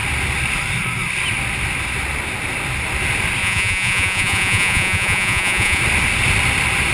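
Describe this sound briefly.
Steady wind rushing over the camera microphone during flight under an open parachute canopy.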